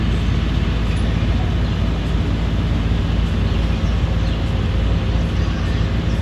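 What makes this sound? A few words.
vehicle engine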